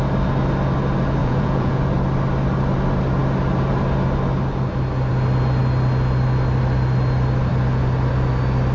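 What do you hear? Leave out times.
Cab interior of a 2000 Ford F350 pickup at highway speed: steady drone of its 7.3L turbo diesel engine mixed with tyre and road noise.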